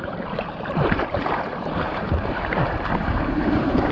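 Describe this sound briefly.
Water splashing and sloshing against the nose of a surfboard as a surfer paddles it prone across small, calm waves.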